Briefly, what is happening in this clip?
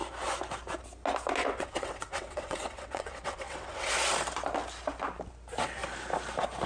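Hands handling a small cardboard product box and its contents: a run of light taps, clicks and paper rustles.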